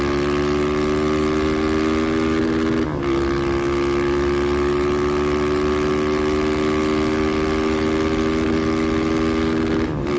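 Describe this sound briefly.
Motorcycle single-cylinder engine, a Honda CG fitted with a 250 cc Twister engine, running at full throttle and accelerating through the gears at high speed. The engine note climbs steadily and drops sharply at each upshift, several times.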